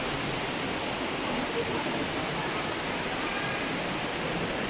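Steady, even rushing noise of running or falling water, with faint distant voices now and then.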